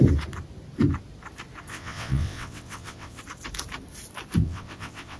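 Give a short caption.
Guinea pig chewing sprigs of fresh leafy greens: faint quick crunching clicks.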